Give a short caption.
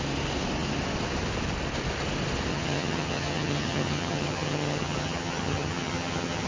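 Motorcycle riding at speed: steady loud wind rush over the microphone with the engine running underneath.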